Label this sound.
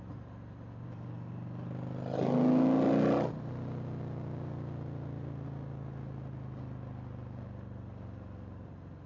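motorcycle engine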